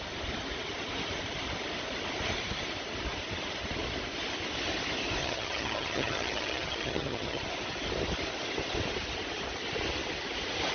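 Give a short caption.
Hurricane wind rushing steadily through the trees, with gusts buffeting the microphone in an uneven low rumble.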